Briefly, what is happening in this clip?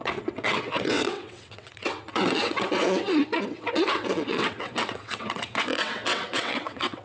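Fingers rubbing and squeezing an inflated latex balloon: a busy run of short squeaks and scratchy rubbing sounds.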